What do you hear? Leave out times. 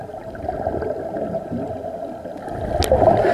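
Underwater sound of scuba divers breathing through their regulators.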